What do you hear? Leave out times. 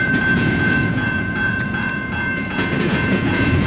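A CP intermodal stack train rolling through a level crossing with a low rumble and clatter of wheels on rail.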